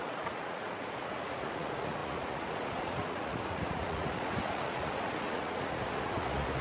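Steady rush of a river running over rock rapids, with wind buffeting the microphone in low gusts that pick up near the end.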